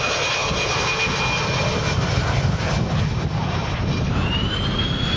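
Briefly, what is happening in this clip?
McDonnell Douglas CF-18 Hornet's twin jet engines running at high power with a steady high whine over a deep rumble, as the fighter moves along the runway.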